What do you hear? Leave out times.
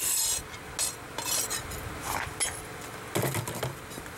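Blacksmith's hammer striking a steel plate on an anvil.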